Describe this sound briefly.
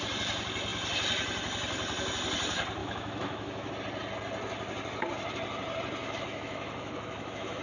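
Homemade engine-driven circular saw bench ripping a teak log.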